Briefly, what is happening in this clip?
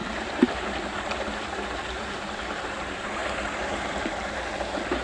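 Steady rushing and gurgling of water swirling into a whirlpool and draining down a hole.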